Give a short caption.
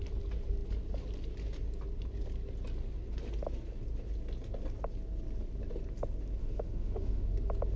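A boat's engine running at idle with a steady low rumble and hum, with scattered light clicks and knocks.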